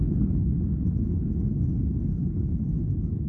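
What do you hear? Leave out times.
Boeing 737-800's CFM56-7B jet engines spooling up to takeoff thrust for the takeoff roll, heard from inside the cabin.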